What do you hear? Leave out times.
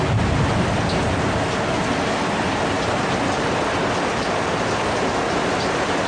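Heavy rain pouring steadily during a thunderstorm, with low rolls of thunder.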